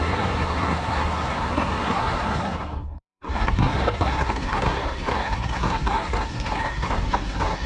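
BMW E38's V12 engine running rough with a rhythmic knocking after being hydrolocked by water in its cylinders; the owners conclude a connecting rod is bent. The sound drops out briefly about three seconds in, and the knocking is plainest after that.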